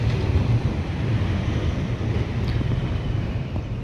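Wind blowing on the microphone outdoors: a steady rushing noise with an uneven low rumble.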